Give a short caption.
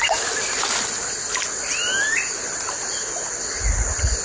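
Rural outdoor ambience.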